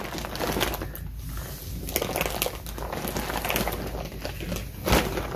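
Plastic bags crinkling as a clear bag packed with yarn balls is gripped and shifted: irregular, fairly quiet crackling, with a sharper rustle about five seconds in.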